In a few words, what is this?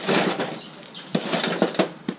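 rustling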